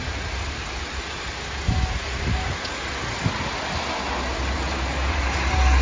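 Low, uneven rumble with street noise, swelling over the last few seconds, and faint voices behind it.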